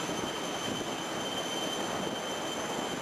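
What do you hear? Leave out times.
Steady high-pitched turbine whine from an Airbus A380 being pushed back, over a broad rumble of apron noise.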